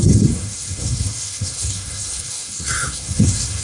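Chopped onions sizzling in hot oil in a metal kadai: a steady hiss with crackle. A cluster of loud low bumps comes in the first half second, and there are a couple of single knocks near the end.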